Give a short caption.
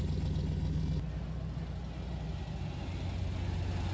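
A Shelby Cobra-style roadster's V8 runs with a loud, steady low rumble as it rolls slowly past.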